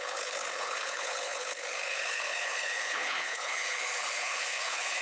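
Electric hand mixer running steadily, its beaters whirring through whipped cream and woodruff gelatin in a bowl. Its motor whine slowly rises in pitch from about two seconds in.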